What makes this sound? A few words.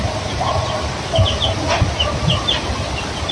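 animal movement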